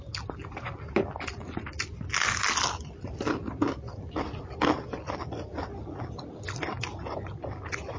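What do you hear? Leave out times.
Close-up eating sounds: chewing mouthfuls of rice with dal and egg curry, with a hand squishing rice on a plate and scattered crisp crunches of papad.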